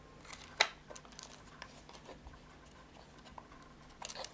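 Clear acrylic oscilloscope case parts handled and fitted together by hand: scattered small clicks and taps of plastic, with one sharp click a little under a second in.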